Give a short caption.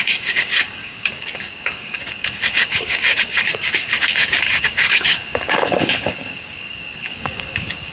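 Screwdriver scraping and picking at the perforated tube of a two-stroke moped's exhaust muffler, breaking out hard carbon deposits that clog its holes, in quick irregular scratches and taps.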